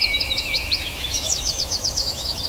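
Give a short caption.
Small birds chirping and singing, with quick high trills and short chirps coming and going throughout over a steady low background rumble.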